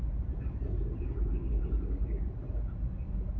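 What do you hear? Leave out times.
Steady low rumble of city street traffic, heard from a car driving slowly along a busy street.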